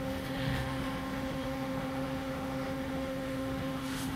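A steady hum with a constant low tone, with a few faint clicks and rustles of tools being handled and laid on a glass table, about half a second in and again near the end.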